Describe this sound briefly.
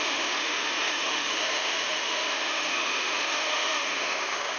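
Countertop blender grinding graham crackers into crumbs.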